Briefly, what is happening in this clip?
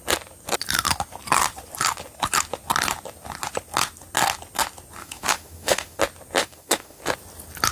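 White chalk chunks, some smeared with a brown paste, being bitten and chewed.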